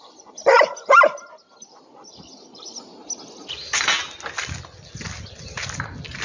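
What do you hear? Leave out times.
A dog barking in short barks: a pair early.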